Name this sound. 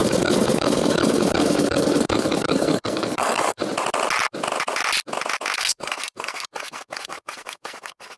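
edited audio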